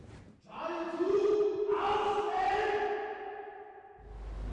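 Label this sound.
man shouting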